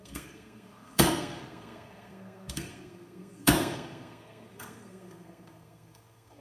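Controls of a 1962 Chevrolet Corvette being worked while its lights are switched: a few light clicks and two loud sharp knocks about two and a half seconds apart, each ringing out in an echoing room.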